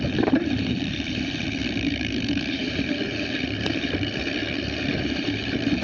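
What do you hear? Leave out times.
Mountain bike riding a dirt singletrack trail, heard through an action camera: a steady rushing rumble, with a few sharp knocks and rattles over bumps.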